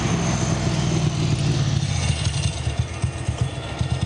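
Steady low rumble of vehicle noise with an uneven, fluttering texture.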